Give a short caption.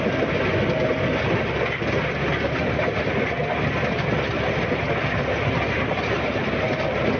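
John Deere 5210 4x4 tractor's diesel engine running steadily under load, pulling a rotavator through ploughed soil, heard from the open driver's seat.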